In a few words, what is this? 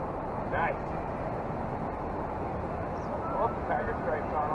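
voice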